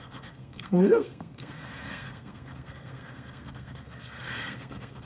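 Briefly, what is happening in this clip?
Wax crayon scratching and rubbing across paper as an area is colored in, faint and steady.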